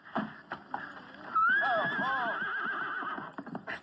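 A horse whinnying from a film soundtrack: a few short knocks, then about one and a half seconds in one long quavering whinny that wavers down in pitch for over a second.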